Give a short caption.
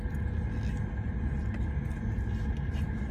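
Steady low rumble and hum of a parked car running, heard inside the cabin, with scattered small clicks and rustles of food being handled and eaten.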